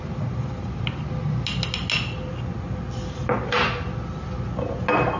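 Metal measuring spoon clinking against a stainless steel mixing bowl as sugar is spooned in. A few light clicks come first, then two sharp ringing clinks close together about three and a half seconds in and one more a second and a half later.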